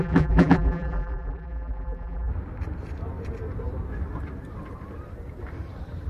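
Aerial firework shells bursting: a loud bang at the very start, then three more quick reports within the first second, followed by a lingering low rumble that slowly fades.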